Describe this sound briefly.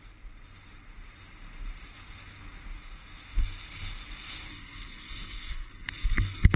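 Snowboard sliding through powder snow.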